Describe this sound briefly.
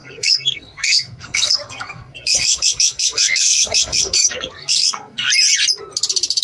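A flock of Fischer's lovebirds chattering: rapid, shrill chirps and trills coming in bursts with short pauses between them.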